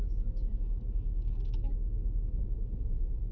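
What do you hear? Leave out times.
Steady low rumble of a car's engine and road noise, heard from inside the cabin as it drives.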